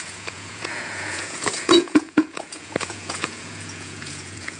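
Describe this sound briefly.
A steel lawn tractor wheel being slid off a transaxle axle and set down on concrete.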